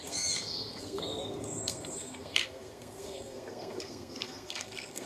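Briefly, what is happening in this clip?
Asian short-clawed otters chirping and squeaking, many short high-pitched calls in quick succession, over a low steady murmur.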